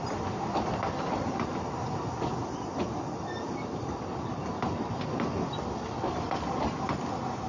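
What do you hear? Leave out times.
Narrow-gauge passenger coaches rolling slowly past, with a steady rumble and irregular sharp clicks and knocks from the wheels and couplings running over the track.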